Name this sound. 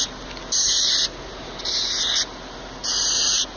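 hissing cockroach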